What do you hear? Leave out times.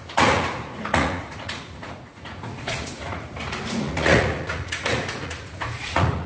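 Plastic diffuser cover being pressed by hand into an aluminium LED strip profile: irregular clicks and short rubbing scrapes as it is pushed into the channel.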